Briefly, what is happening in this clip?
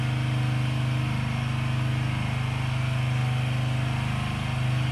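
A steady low hum of a running motor or engine, unchanging in pitch and level.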